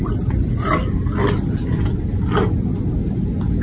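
Aerosol can of shaving cream dispensing foam into a glass of water: faint, with a few soft sputtering clicks.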